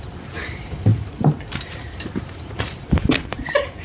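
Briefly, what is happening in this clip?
A cat panting after hard play with a wand toy, ending in several short, pitched breath sounds.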